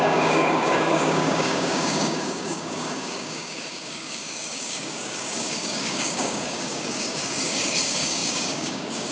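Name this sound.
freight train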